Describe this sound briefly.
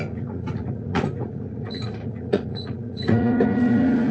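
A few knocks and clinks of kitchen items.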